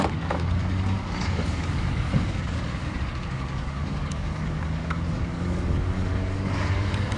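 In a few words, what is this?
trunk latch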